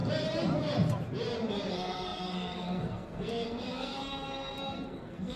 Quai des Pêcheurs, Strasbourg, Frankreich - demo 6.02.2020 réforme des retraites strasbourg
manifestation chant cgt
Grand Est, France métropolitaine, France